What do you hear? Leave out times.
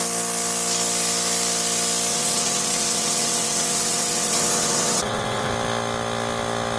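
Craftsman 26-gallon air compressor with a 1.5 hp direct-drive motor and a freshly rebuilt oil-free pump (new piston, cylinder and valve plate) starting up and running steadily, pumping up the tank.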